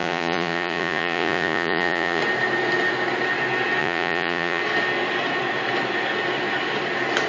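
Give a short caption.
A power tool running steadily under load, cutting steel studs down to height.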